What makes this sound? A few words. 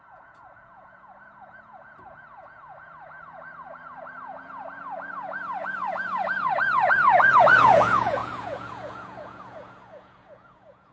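siren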